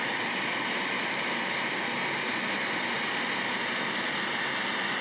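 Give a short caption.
Kitchen gas blowtorch burning with a steady, loud hissing flame, melting the sugar coating on homemade strawberry candies.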